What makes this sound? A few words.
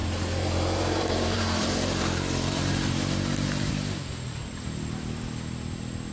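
vehicle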